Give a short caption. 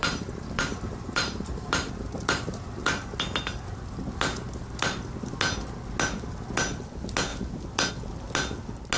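A steady hum and rush of a lit forge running, with two sharp metal clinks.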